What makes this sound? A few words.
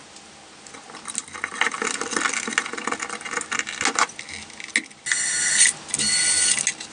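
screwdriver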